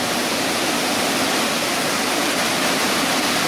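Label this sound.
ambient noise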